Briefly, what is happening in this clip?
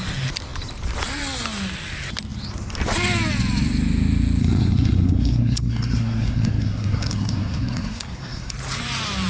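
Sharp clicks from handling a baitcasting rod and reel.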